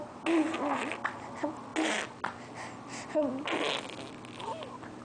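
A four-month-old baby blowing raspberries: several short, wet spitting bursts of lip noise, the loudest about halfway through, mixed with brief coos.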